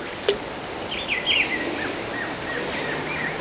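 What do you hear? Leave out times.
Outdoor ambience with a few short bird chirps.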